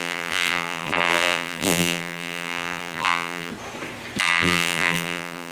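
Handling noises on a table: about five separate knocks and rustles as a sheet of paper, scissors and a roll of tape are set down, the loudest a little past the middle.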